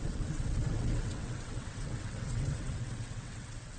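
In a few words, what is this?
thunderstorm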